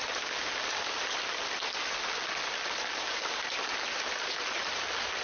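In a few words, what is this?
hiss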